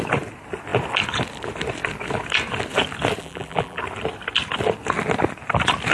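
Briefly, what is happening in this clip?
Close-miked eating sounds: mango slices dipped in bagoong being bitten and chewed, with many irregular small wet clicks and smacks of the mouth.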